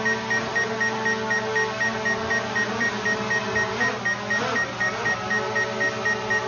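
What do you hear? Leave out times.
A drone's remote controller sounding a high warning tone.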